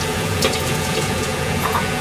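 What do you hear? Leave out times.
Steady sizzle of food deep-frying in a pot of oil on a gas stove.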